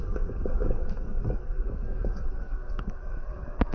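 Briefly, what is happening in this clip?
Water noise around a swimmer's camera in the sea: a steady, muffled low rumble with scattered small clicks.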